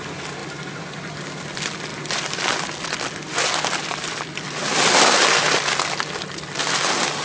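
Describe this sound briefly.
Helium balloon held to the mouth, crinkling and rustling as helium is sucked out of it, with three louder bursts of rustling and rushing air.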